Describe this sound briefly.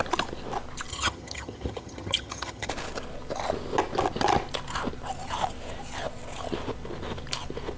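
Close-miked chewing of powdery chunk ice: a steady run of short, crisp crunches.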